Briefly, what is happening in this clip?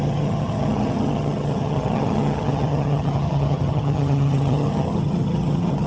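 Combine harvester engine running steadily, heard from inside the driver's cab. Its pitch dips and climbs back several times.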